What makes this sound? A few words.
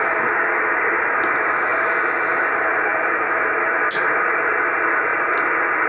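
radio static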